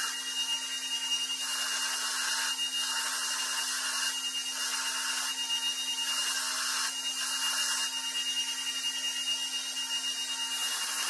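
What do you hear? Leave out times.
Belt grinder running with a steady hum and high whine while a hand-forged steel axe head is pressed against the abrasive belt in repeated passes.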